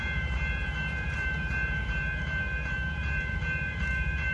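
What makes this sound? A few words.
crossing bell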